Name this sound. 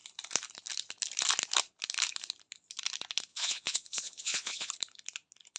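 candy wrapper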